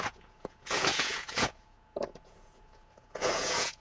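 Sheets of paper and cardstock handled and pulled apart by hand: four short bursts of paper noise, the longest about a second in and another near the end.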